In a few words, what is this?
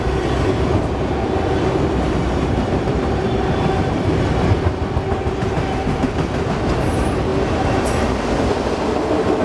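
freight train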